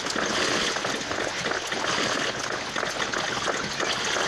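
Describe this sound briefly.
Water splashing and trickling across the wet floor of a pit lined with jute sacks, a dense crackle of small splashes.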